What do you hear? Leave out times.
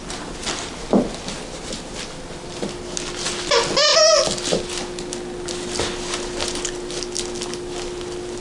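A plush squeaky cow toy squeaked by a wirehaired dachshund's chewing.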